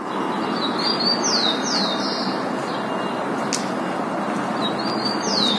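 A bird calling: two groups of short, high whistled notes, each sliding downward, about four seconds apart, over a steady background of outdoor noise. A single faint click comes between them.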